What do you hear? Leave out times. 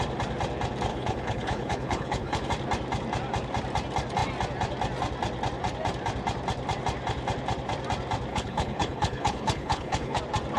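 Vintage tractor engine running with a steady, even beat of separate strokes.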